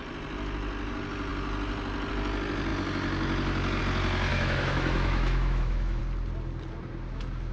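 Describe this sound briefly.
A motor vehicle's engine running close by.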